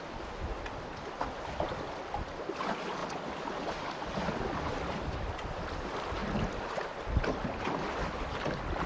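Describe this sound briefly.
Rushing river rapids around a canoe's bow, with water splashing and slapping against the hull and wind buffeting the microphone.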